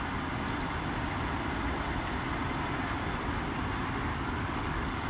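Kis Wash commercial tumble dryer running on a high-heat timed dry, its drum turning a load of towels and dressing gowns: a steady low rumble and hum, with a faint tick about half a second in.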